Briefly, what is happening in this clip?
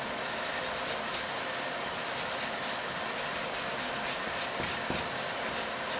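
Colored pencil scratching across paper in quick, repeated shading strokes, faint and continuous.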